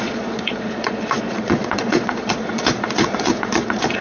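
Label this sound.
metal enclosure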